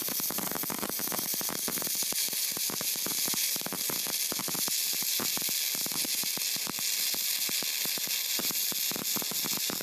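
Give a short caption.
Stick (arc) welding electrode crackling and hissing steadily while laying weld around a hub.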